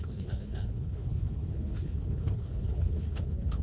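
A moving bus, heard from inside the passenger cabin: a steady low engine and road rumble, with two sharp clicks or rattles near the end.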